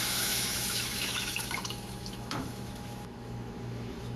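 Almond milk pouring from a glass measuring cup into a saucepan of roux, the stream tapering off within the first second or so. Then a spoon clicks and scrapes a few times against the pan as the milk is stirred in.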